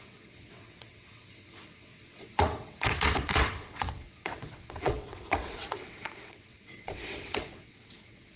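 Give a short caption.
Smartphones being set down and handled in empty plastic tubs.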